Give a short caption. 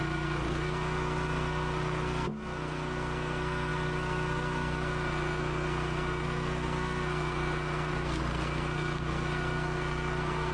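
Engine-driven hydraulic log splitter running at a steady speed while its ram pushes logs through the wedge, with wood cracking and splitting now and then.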